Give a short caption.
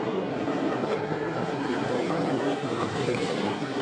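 Several dirt-track street stock race car engines running hard on the throttle, their pitch rising and falling as the pack races past.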